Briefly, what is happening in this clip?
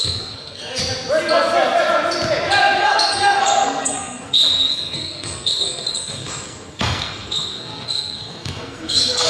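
A basketball bouncing on a hardwood gym floor amid players' indistinct calls, echoing in a large hall.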